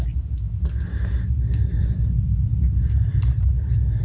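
Steady low rumble of a jet aircraft passing overhead. Over it come faint scraping and small clicks as a tripod screw is turned by hand into the aluminium base plate of a phone mount.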